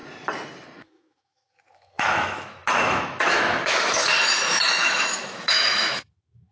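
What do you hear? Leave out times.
Glass bottles packed with water beads tumbling down stone stairs, clattering and clinking against the steps and against other bottles, with glass breaking and loose beads scattering down the steps. It comes in several bursts with brief silences between them.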